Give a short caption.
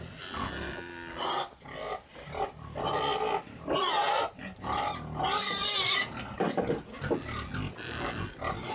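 A dairy cow eating ground concentrate feed (harinilla) from a tub: irregular chewing and rustling of the feed as it noses through the bowl, with a few sharp clicks.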